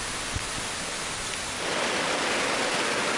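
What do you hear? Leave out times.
Shallow rocky creek flowing steadily.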